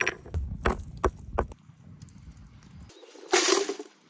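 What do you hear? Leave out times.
A sequence of close, hands-on sounds: a spade blade striking and cutting into grassy soil with sharp separate knocks.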